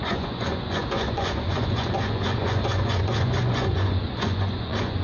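Rapid small clicks and rattles of a plastic part being handled and pushed into place in a car's engine bay, over a low steady hum that is loudest in the middle.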